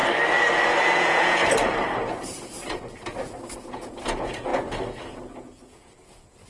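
Machinery inside a Saladin armoured car running with a steady high whine over a low hum, cutting off with a sharp click nearly two seconds in. A scatter of light clicks and knocks of metal parts being handled follows.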